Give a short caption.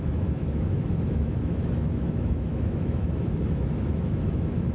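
Steady cabin noise of an Airbus A320-200 in its climb: the drone of its CFM56-5B engines and rushing air, heard inside the cabin by the wing.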